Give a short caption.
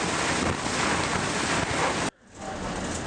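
Steady rush of water and broken ice churning along an icebreaking cutter's hull as it pushes through river ice, with wind on the microphone.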